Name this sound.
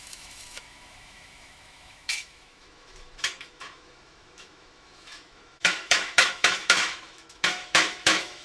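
hammer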